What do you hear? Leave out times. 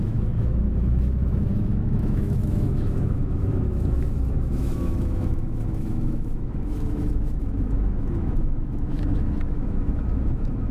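Mitsubishi Fuso Aero Star (QKG-MP38FK) route bus running, heard from inside the cabin.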